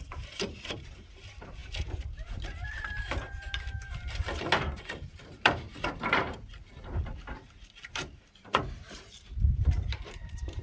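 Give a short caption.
A rooster crowing.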